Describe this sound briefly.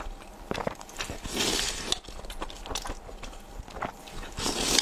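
Saucy spicy fire noodles slurped and chewed close to the microphone: wet chewing clicks throughout.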